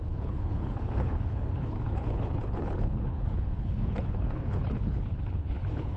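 Motorcycle engine running steadily while riding on a rough dirt road, with wind buffeting the microphone and a few short knocks.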